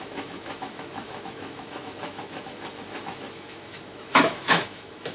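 Soft, repeated rustling and light ticking of homemade boilie dough balls being rolled in dry powder on a table. About four seconds in come two sharp knocks, the loudest sounds, followed by a smaller knock near the end.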